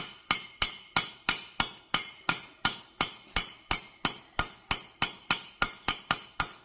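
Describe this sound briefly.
Small steel hammer tapping a greased 6001 ball bearing into the steel bearing housing of a swing arm.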